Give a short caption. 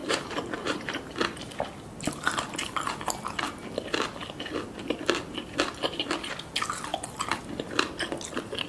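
Close-miked eating sounds of noodle soup: steady wet chewing and mouth smacks on noodles and vegetables.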